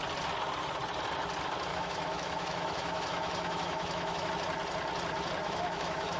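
Scania 141's V8 diesel engine idling steadily, heard close up in the open engine bay.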